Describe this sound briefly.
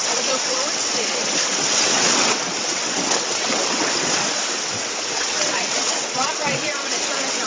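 River water rushing over rocks around a raft in a shallow rapid.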